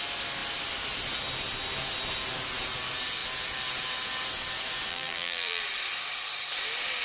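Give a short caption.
Angle grinder with an abrasive flap disc grinding the steel of a knife blank made from a circular saw blade.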